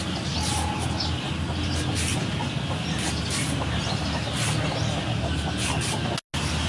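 A hand-held vegetable peeler scraping down a raw carrot in quick repeated strokes, each a short rasp. Chickens cluck in the background.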